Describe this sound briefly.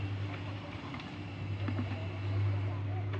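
A steady low hum runs throughout, with distant voices talking over it.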